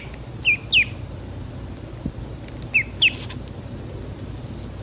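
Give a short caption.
Duckling peeping softly.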